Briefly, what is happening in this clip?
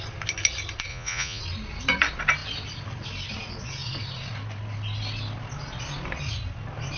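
Kitchen utensils clinking and knocking against a wok of boiling broth while it is stirred with a wooden spatula.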